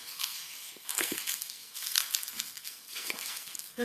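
Soft rustling and crinkling with many small scattered clicks, and a brief voiced sound near the end.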